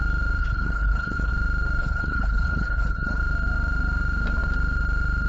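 A steady high-pitched electrical tone over a low mains hum, unchanging, with a few faint clicks.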